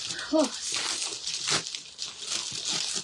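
Plastic garment packaging rustling and crinkling as it is handled, with sharper crackles at the start, about half a second in and about one and a half seconds in.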